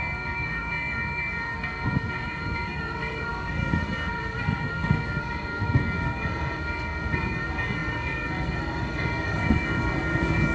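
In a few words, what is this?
crossing bell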